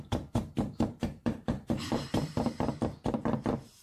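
A wooden spoon knocking against the side of a mixing bowl as cookie dough is beaten by hand, a fast, regular beat of about five knocks a second that stops suddenly near the end.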